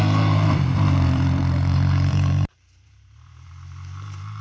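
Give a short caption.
Motoland ST250 enduro motorcycle's 250 cc single-cylinder four-stroke engine running under way, its revs climbing and dropping as it rides.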